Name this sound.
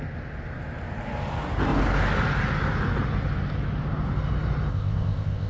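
freight train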